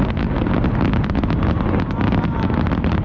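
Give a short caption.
Aerial fireworks barrage: many shells bursting in quick succession, heard as a steady low rumble dense with sharp cracks and bangs.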